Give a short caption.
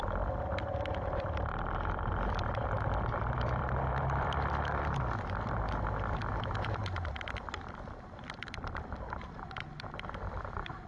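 A motorbike engine runs and changes speed while riding through flooded streets in heavy rain. It is heard through a waterproof action-camera housing, with many sharp ticks from raindrops and splashes hitting the camera.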